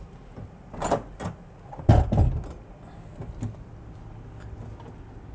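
A door on the yacht being opened and shut, with a few knocks about a second in and the loudest, heavy thud just after two seconds in.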